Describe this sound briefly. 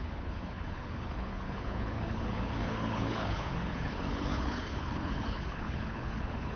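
Busy city street ambience.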